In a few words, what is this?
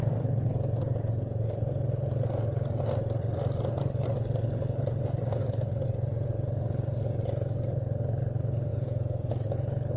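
motorcycle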